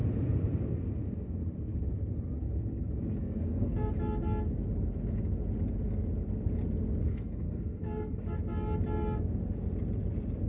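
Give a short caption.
Steady low rumble of an RM-2 air-conditioned coach moving along the road, with two horn honks well into the stretch: a short one.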